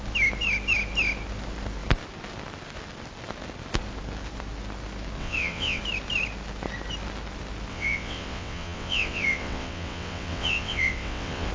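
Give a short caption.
Nightingale singing.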